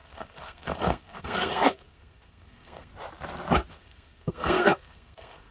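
Heavy cleaver chopping raw offal on a wooden cutting board: about five sharp knocks of the blade hitting the board, unevenly spaced, with a short rasp as the blade cuts through the meat before some of them.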